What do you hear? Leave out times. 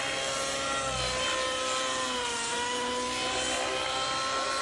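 Align T-Rex 700N nitro RC helicopter in aerobatic flight.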